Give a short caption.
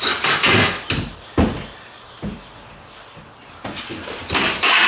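Workshop assembly sounds: a DeWalt cordless drill driving screws into a pine frame in short bursts, with the frame knocking against the workbench.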